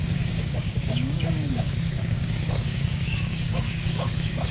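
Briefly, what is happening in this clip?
Domestic chickens clucking faintly now and then, a couple of short calls standing out, over a steady low background hum.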